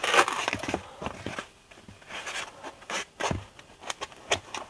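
Utility knife blade slicing into a foam pool noodle: a run of short, uneven crunching scrapes as each slit is cut about halfway through the foam.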